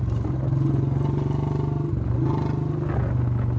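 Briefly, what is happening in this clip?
Royal Enfield Classic 350's single-cylinder engine running under way on a rough road.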